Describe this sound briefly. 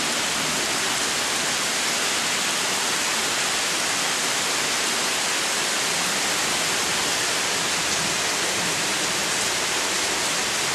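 Heavy rain pouring down steadily: a continuous dense hiss of drops, without a break.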